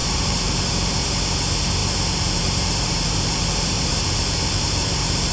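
Steady white-noise hiss of static from the GhostTube spirit box app, with a faint low hum under it.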